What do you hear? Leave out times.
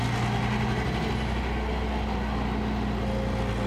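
Kobelco crawler excavator's diesel engine running under working load, its note shifting as the hydraulics swing and dig.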